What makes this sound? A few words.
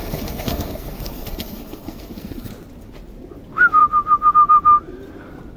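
whistle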